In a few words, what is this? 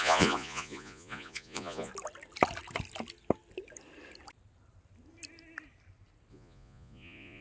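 water splashing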